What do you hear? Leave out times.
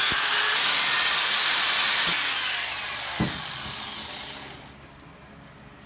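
Angle grinder with a thin cut-off disc cutting a slot through a steel flat bar.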